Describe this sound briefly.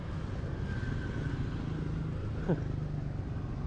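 Steady rumble of city street traffic with motorbikes.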